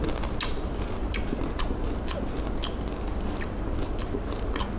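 A person chewing a crunchy salted egg yolk snack, with crisp crunches at an uneven pace of roughly two a second.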